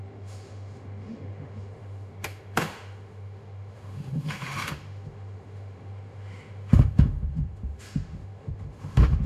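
Heavy metal-on-metal handling of an axial piston pump's cast housing on a chequer-plate metal workbench: a few light clicks and a brief scrape, then loud low thuds, about 6.5 and 9.1 seconds in, as the pump body is tipped onto its side. A steady low hum runs underneath.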